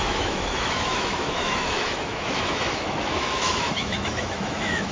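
Loud, steady rumbling noise with a few faint high squeals, about one and a half and three and a half seconds in.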